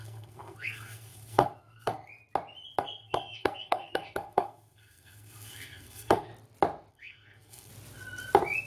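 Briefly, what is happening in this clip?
A utensil scraping and knocking in a plastic basin of thick homemade soap paste.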